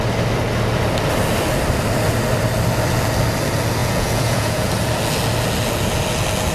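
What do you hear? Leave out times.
A tractor pulling a John Deere 7721 pull-type combine through wheat: a steady engine drone mixed with the combine's threshing machinery running under load.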